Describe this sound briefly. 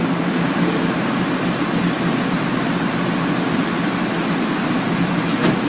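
Interior of a rubber-tyred MR-63 metro car.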